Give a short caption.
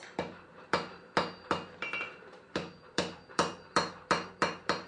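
Hand hammer striking white-hot iron on a steel anvil to set a forge weld.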